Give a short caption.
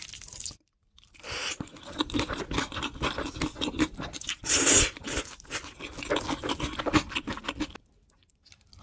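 Close-miked eating sounds: crunchy bites and chewing of sauced fried chicken, with spicy ramen noodles being eaten, broken by two short silences.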